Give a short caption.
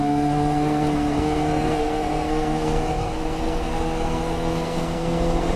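Motorcycle engine running under way, its note climbing slowly.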